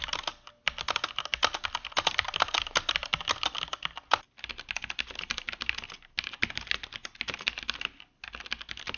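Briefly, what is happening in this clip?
XPG Summoner mechanical keyboard with Cherry MX Red linear switches being typed on fast and steadily, a dense clatter of keystrokes broken by a few short pauses. The switches are mounted on an aluminium top plate in a floating design, which the owner says gives a metallic ping from the switch springs, and it has plain, unlubricated Cherry-style stabilizers that he says can be heard in this test.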